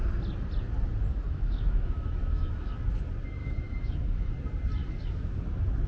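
City street ambience: a steady low rumble of traffic, with small birds giving short, downward-sliding chirps over it every second or so.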